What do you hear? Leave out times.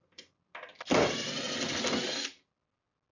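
Cordless power driver with a 3/8-inch socket spinning out the two bolts of a refrigerator door hinge.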